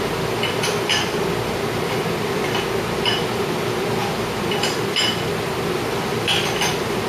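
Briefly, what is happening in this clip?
A dozen or so light metallic clicks and clinks, irregularly spaced, from a hand-turned cam bearing installer tool being worked on a Harley Twin Cam engine, over a steady low hum.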